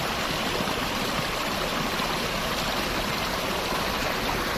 Sound effects > Natural elements and explosions
Small Waterfall in a park
Recorded in a park in Lviv, this gentle waterfall sound captures a peaceful, natural flow. Shared for ambient creators and nature lovers. Enjoy!
nature, waterfall, field, calming, forest, sounds, stream, ambient, recording